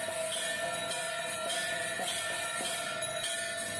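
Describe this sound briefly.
Temple bells and drum sounding continuously, a rapid, even clanging with steady ringing tones.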